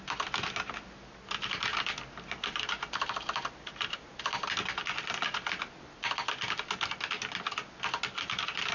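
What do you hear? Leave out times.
Typing on a Scorpius M10TFL mechanical keyboard with red linear switches: fast runs of keystroke clacks in bursts.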